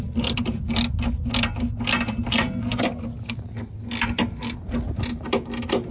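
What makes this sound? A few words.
ratchet wrench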